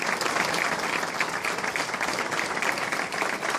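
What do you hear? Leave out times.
Audience applauding.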